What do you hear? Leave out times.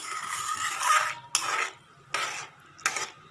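A metal spoon stirring thick curry gravy in a metal kadai, scraping and clinking against the pan.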